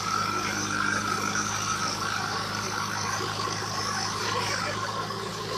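JCB 3DX backhoe loader's diesel engine running steadily under load as the front bucket scoops and lifts a load of soil, with a brief rattle near the end.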